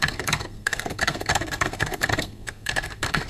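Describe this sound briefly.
Typing on a Mitsumi-made Commodore Amiga 2000 keyboard.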